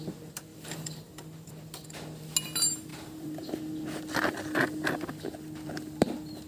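Light metallic clicks and scrapes of a wrench on the valve-adjuster lock nut of a Honda Wave 100's cylinder head, over a steady low hum.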